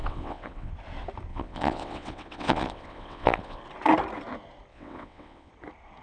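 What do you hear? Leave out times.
Handling noise from a helmet-mounted action camera and a mountain bike: irregular knocks, scrapes and rubbing.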